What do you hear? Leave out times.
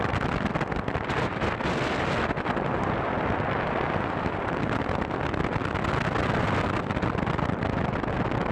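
Steady road noise from a car driving along a gravel road: tyres rolling on gravel and the engine running, with wind rushing over the microphone.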